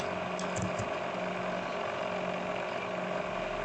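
Steady low electrical hum with a few faint, short clicks in the first second.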